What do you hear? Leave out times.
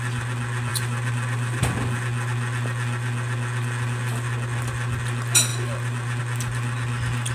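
Metal forks clinking now and then against a dinner plate during a noodle meal, over a steady low background hum.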